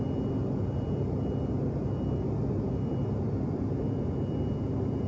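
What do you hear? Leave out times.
Steady cabin roar inside a CRJ-700 regional jet climbing out after takeoff, from its two rear-mounted General Electric CF34 turbofan engines. A faint high whine comes and goes above the roar.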